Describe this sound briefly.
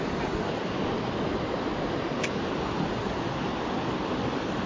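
Fast-flowing creek water rushing steadily, with a few faint clicks.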